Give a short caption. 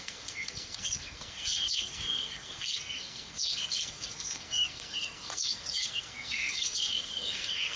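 Birds chirping and twittering in quick, short calls that go on the whole time.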